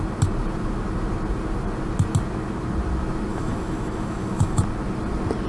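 Computer mouse clicking: three pairs of short clicks spaced a couple of seconds apart, over faint room tone.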